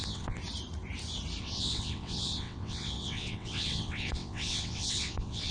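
Outdoor ambience of high, pulsing chirping from wild creatures, repeating about twice a second, over a low rumble. Three sharp clicks stand out, about half a second, four seconds and five seconds in.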